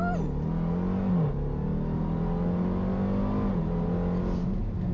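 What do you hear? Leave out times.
Car accelerating hard from a launch-control start, the engine pulling up through the gears.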